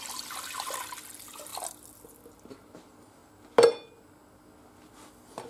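Water pouring from a jug into a stainless steel pot of fried garlic and tomato, a steady splashing hiss that stops about one and a half seconds in. About three and a half seconds in comes a single sharp knock with a short metallic ring, and a few light clicks near the end.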